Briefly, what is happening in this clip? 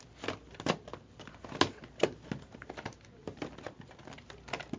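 Plastic-wrapped cardboard hobby boxes being shuffled and restacked: the shrink wrap crinkling, with irregular knocks and scrapes as the boxes are slid and set down.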